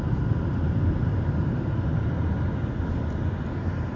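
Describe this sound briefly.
Car road noise heard from inside the cabin while driving: a steady low engine and tyre rumble.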